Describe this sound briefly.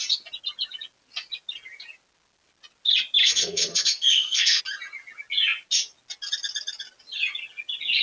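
Budgerigars chattering and chirping in quick, high bursts with short pauses between them.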